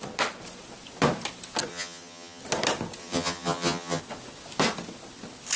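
Irregular sharp clicks and light knocks of plastic and metal as a replacement LCD panel is pressed and settled into an Acer Aspire 5250 laptop's plastic screen lid. Several are louder, about half a second in, just over a second in, and near the end.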